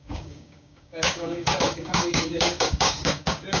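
A toddler's hands tapping and slapping a plastic lap tray. A quick run of sharp taps, about four to five a second, starts a little after a second in.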